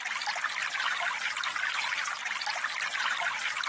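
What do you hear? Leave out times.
Gently flowing water: a steady trickle with a constant fine patter of small splashes, unchanging throughout.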